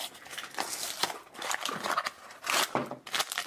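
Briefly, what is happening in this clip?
A cardboard blind box being torn open and the foil bag inside crinkled and torn in the hands: a busy run of crackles and rips.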